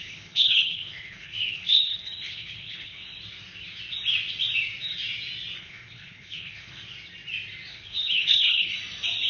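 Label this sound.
bulbul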